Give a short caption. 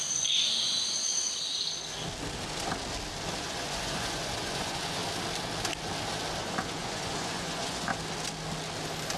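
Crickets and other insects trilling steadily in several high pitches, with short repeated chirps.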